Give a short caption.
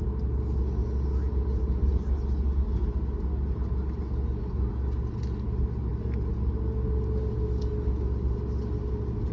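Cabin noise of a Boeing 737 MAX 8 taxiing, heard from a window seat behind the wing: a steady low rumble from the CFM LEAP-1B engines at taxi idle, with a steady hum and occasional faint clicks and rattles.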